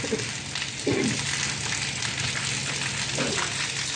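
Steady hiss of rain falling on a wet tiled surface.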